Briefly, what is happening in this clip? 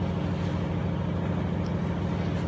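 A steady low mechanical hum at an even level, with a few faint clicks.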